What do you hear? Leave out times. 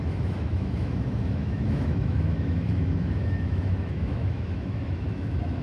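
Freight cars of a passing mixed train, autoracks and tank cars, rolling by at close range: a steady, continuous rumble of steel wheels on rail.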